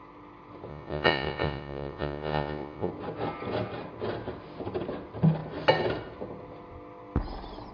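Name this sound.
box grater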